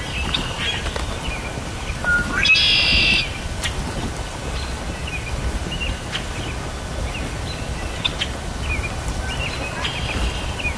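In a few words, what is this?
bird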